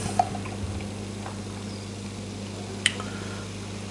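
Dark ale being poured from a bottle into a glass: a faint, steady liquid pour. There is a short click about three seconds in.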